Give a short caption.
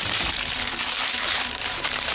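A foil Doritos chip bag crinkling as it is handled, with the crushed chips inside rustling.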